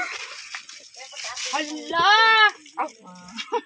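A short, high-pitched vocal cry, rising then falling in pitch, about two seconds in, among low voices.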